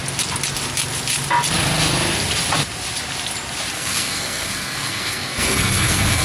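Kitchen prep sounds in quick succession. First come sharp snips of scissors cutting lettuce. About two and a half seconds in, hot oil sizzles steadily as fried rolls are lifted out in a wire strainer. Near the end there is a louder rustling as boiled noodles are tossed by hand in a steel bowl.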